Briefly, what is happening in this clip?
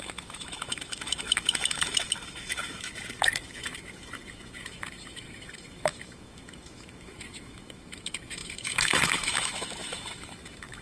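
Shallow seawater lapping and sloshing around a waterproof action-camera housing sitting at the waterline, with brief sharp splashes and knocks of water against it at irregular intervals.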